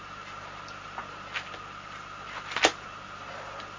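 A few faint taps and clicks from a diamond painting canvas being handled on a light pad, the sharpest almost three seconds in, over a faint steady hum.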